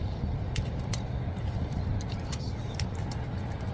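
Light, scattered clicks and taps from a black plastic part being handled and turned over, with a sharper click near the end, over a steady low background rumble.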